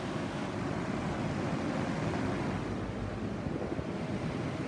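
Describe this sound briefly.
Trane Odyssey heat pump outdoor unit running in heat mode, its condenser fan blowing a steady rush of air through the iced-over top grille, with a faint steady hum underneath. The coil is heavily frozen and the unit has not yet gone into defrost.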